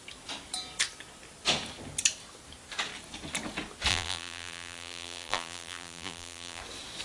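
Licking honey off sticky fingers: a string of wet lip smacks and small mouth clicks, scattered and irregular.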